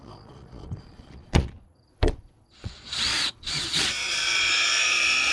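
Power drill running with a steady high whine from about three seconds in, breaking off briefly once, after a couple of sharp knocks.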